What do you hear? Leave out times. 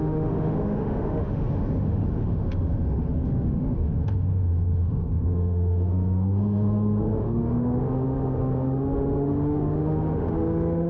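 Toyota GR Yaris's turbocharged three-cylinder engine heard from inside the cabin under acceleration.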